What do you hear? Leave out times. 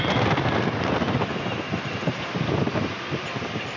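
Wind buffeting the microphone over the rumble of a vehicle driving along a road.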